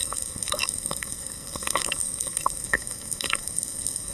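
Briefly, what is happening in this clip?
Water sloshing and dripping around an underwater camera housing at the sea surface, with scattered sharp knocks and clicks from handling the speared fish and gear.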